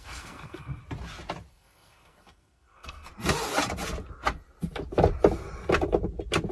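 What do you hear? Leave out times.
Clicks, knocks and clatter of doors, latches and fittings being shut inside a motorhome.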